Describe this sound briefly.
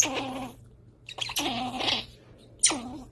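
A young pet squirrel gives about five short squealing, complaining calls in a row while held on its back in a loose grip. These are the protest sounds of a squirrel acting as if it is being restrained.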